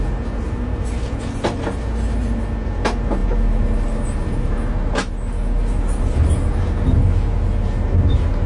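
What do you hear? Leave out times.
DSB IC3 diesel multiple unit's engine running steadily as the train rolls slowly forward, heard from inside the driver's cab. A handful of sharp knocks come at uneven intervals as the wheels cross rail joints.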